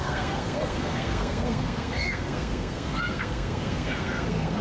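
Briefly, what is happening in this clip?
Steady rush of splashing pool water and fountain spray.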